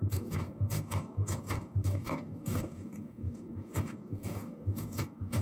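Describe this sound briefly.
Kitchen knife slicing a tomato on a plastic cutting board.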